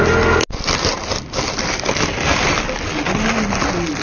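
Plastic packaging crinkling and rustling as hands pull it open around a stack of plastic saucer cone markers, with a brief cut-out less than a second in.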